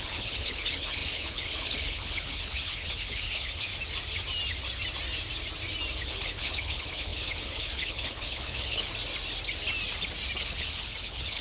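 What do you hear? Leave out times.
A dense, continuous chorus of many birds chirping and squealing together, with a low steady rumble underneath.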